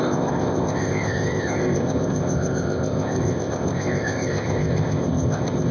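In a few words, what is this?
ambient noise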